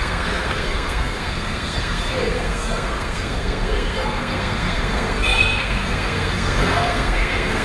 Xinbeitou Branch Line, Taipei - Walking beneath the track
Walking beneath the track, from MRT station, Traffic Sound, Motorcycle Sound, Trains traveling through, Clammy cloudy, Binaural recordings, Zoom H4n+ Soundman OKM II
Taipei City, Taiwan, 10 February 2014, ~21:00